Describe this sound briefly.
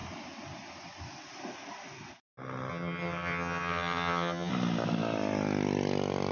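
Trucks and cars passing on a highway heard from the roadside: engines running and tyres on the road.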